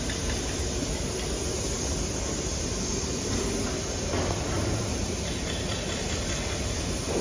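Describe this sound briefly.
Steady factory-floor machinery noise: a constant mechanical rumble with a few faint knocks.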